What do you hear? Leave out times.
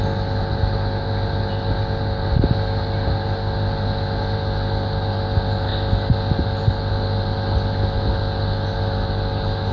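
Electric aquarium air pump driving a sponge filter, humming steadily with a low mains-frequency buzz. A few short knocks stand out over it.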